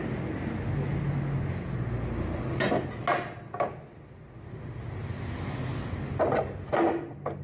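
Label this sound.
wooden boards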